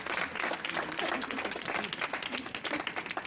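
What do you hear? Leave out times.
A small group applauding by hand.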